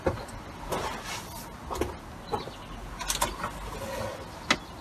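Scattered light clicks and knocks, about seven short ones with quiet between, the sharpest a little after four and a half seconds in: tools and parts being handled on the engine while its cylinder head is fitted.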